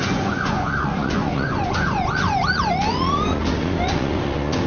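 Police siren in fast yelp cycles, about three rises and falls a second, breaking off after about three seconds. Underneath it is a steady low rumble of motorcycle engine and wind noise.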